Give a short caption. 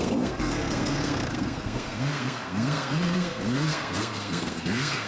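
Dirt bike engine under way off-road, its revs rising and falling constantly with the throttle.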